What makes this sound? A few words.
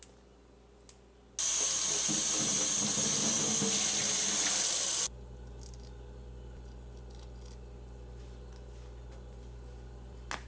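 kitchen faucet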